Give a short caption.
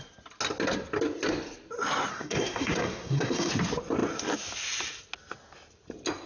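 Irregular metal clinks and taps of bolts, nuts and washers being fitted by hand at a car driveshaft's carrier bearing and flange.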